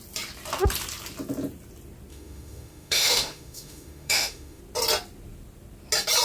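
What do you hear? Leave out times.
A metal spatula scrapes and knocks against a wok as cooked tofu and green beans in sauce are tipped out into a glass baking dish. It comes as a series of short scrapes and clinks.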